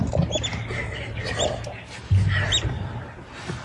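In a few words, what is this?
leopard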